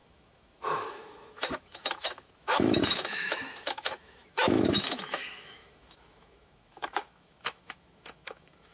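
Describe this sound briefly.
Gas chainsaw's recoil starter cord yanked again and again, each pull a short whirring crank of the engine with no sustained running. It does not fire because the tank has run completely dry.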